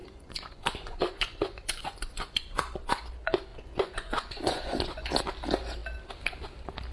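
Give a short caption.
Close-up mouth sounds of biting and chewing a pickled green chili pepper.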